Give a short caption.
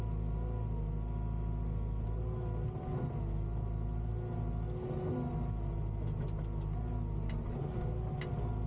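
Volvo EWR150E wheeled excavator working: its diesel engine runs steadily under a hydraulic whine that rises and falls as the arm moves.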